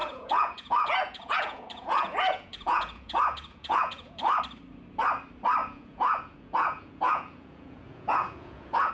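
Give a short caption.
A Chihuahua and a Yorkshire Terrier barking rapidly and almost without pause, wary barking at an unfamiliar walking toy dog.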